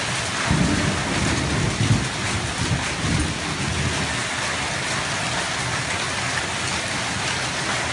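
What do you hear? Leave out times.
Heavy rain and hail pelting down steadily on a swimming pool and timber deck, a dense, even hiss of splashing.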